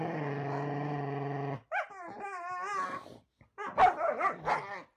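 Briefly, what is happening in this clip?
Dogs, a Standard Schnauzer and a Schnoodle, play-growling and whining in several wavering bouts.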